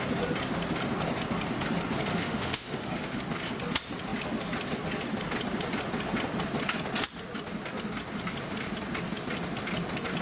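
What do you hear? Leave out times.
Several small vintage stationary engines running together, a steady mix of chugging and fast mechanical clatter. Among them is a hopper-cooled engine warm enough for its cooling water to steam.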